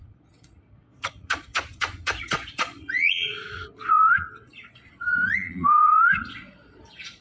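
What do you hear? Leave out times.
Indian ringneck parakeets calling.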